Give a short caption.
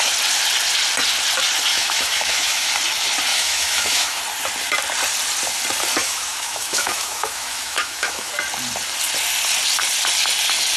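Pork pieces sizzling as they fry with onion and garlic in an aluminium rice-cooker pot.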